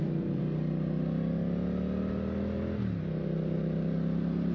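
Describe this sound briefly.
Yamaha Tracer 7's 689 cc parallel-twin engine running through a DSX-10 aftermarket exhaust, heard on board.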